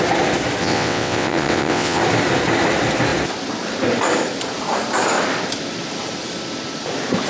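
Industrial paddle mixer churning thick red-pepper kimchi seasoning paste, a continuous mechanical rumble and slosh. A few sharp knocks and clanks come in the second half, and the low rumble thins about halfway through.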